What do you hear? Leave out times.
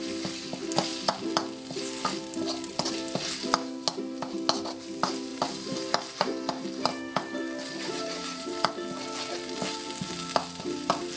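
Red curry paste sizzling in hot oil in a metal wok, stirred and scraped with a metal spoon that clicks and taps against the pan again and again.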